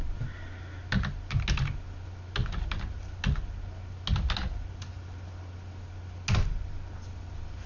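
Typing on a computer keyboard: scattered, irregular key clicks, with one louder click about six and a half seconds in.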